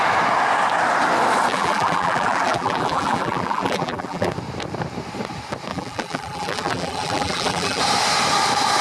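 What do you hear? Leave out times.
Freight train passing at speed.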